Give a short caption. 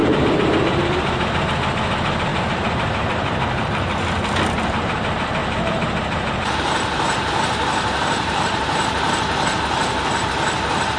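Heavy diesel truck engines running and driving.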